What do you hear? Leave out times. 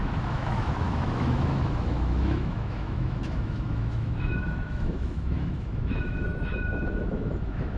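Light-rail tram passing close by: a steady rumble with a thin, high squealing tone that comes and goes.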